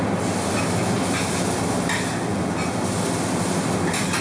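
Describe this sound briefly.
Zucchini slices frying in butter on a hot steel teppanyaki griddle, a steady sizzle over a low hum.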